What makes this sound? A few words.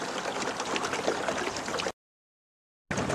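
water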